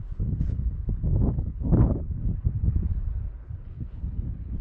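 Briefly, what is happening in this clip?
Wind gusting against the microphone.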